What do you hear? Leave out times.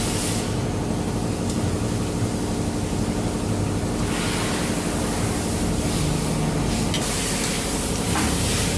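A steady low mechanical hum.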